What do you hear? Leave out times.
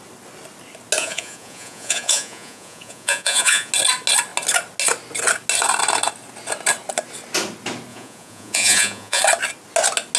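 Metal spoon scraping and clinking against a small aluminium pot, scraping the food out onto a plate of rice, in quick runs of strokes with short pauses between them.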